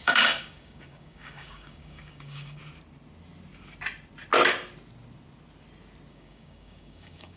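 Unboxing handling: a rigid cardboard box and its fabric pouch handled on a wooden tabletop, with two sharp knocks about four seconds apart, the second preceded by a lighter tap, and soft rustling in between.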